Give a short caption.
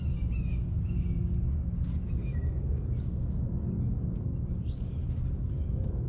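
Small songbirds chirping and calling over and over, many short high notes overlapping, over a steady low outdoor rumble with a faint hum.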